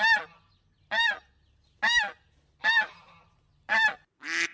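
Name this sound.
duck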